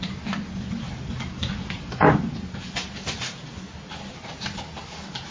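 Hands handling a wooden chair frame: scattered light clicks and taps, with one sharp knock a little over two seconds in.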